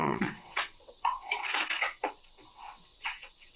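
Steel tape measure and the table saw's rip fence being handled: irregular clicks, taps and scrapes of metal on the saw top, loudest near the start, while the fence is set to 12 inches.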